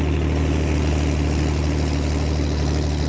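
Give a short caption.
Tractor engine running steadily while ploughing.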